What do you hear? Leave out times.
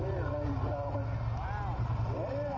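Several combine harvester engines running loud and steady as the machines ram and shove each other in a demolition derby.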